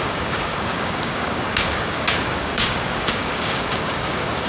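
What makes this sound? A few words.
clicks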